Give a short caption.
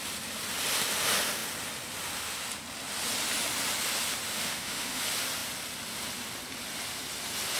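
Plastic sheeting rustling and crinkling in swells that rise and fall, with a few sharp clicks.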